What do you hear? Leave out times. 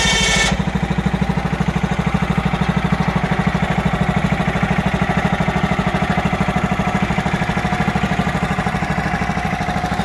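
Small engine of a Clarke portable bandsaw mill running steadily, with abrupt changes in tone where the footage jumps.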